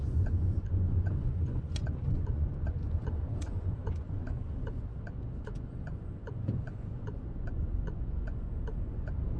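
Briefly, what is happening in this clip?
A car's interior noise while driving.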